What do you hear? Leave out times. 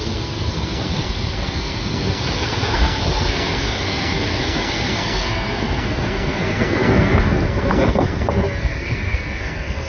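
Double-deck passenger train running on the tracks below.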